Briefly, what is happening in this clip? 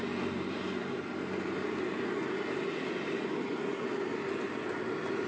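Steady loud roar of the gas burners under a street noodle stall's boiling pots.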